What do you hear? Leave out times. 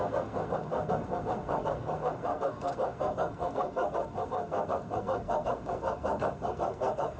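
Bachmann Climax G-scale geared steam locomotive's Soundtraxx Tsunami sound decoder playing rapid, even steam chuffs through the model's speaker as it runs.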